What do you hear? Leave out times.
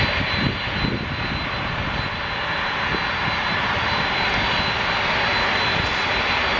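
Boeing 747-400ER's four General Electric CF6-80C2 turbofans powering up for takeoff.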